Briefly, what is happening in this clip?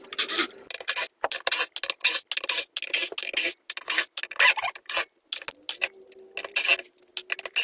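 Pointed hand tool scraping and scratching in short, irregular strokes, digging hardened blue thread-locker out of screw heads on an aluminium inverter casing.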